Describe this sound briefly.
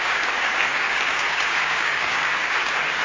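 A large audience in an auditorium applauding steadily for nearly half a minute, with a few voices heard through the clapping.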